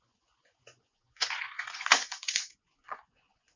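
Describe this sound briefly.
Stiff pages of a new hardcover omnibus being turned by hand. There is a short rustle.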